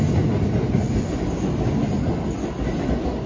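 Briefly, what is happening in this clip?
Train passing close by.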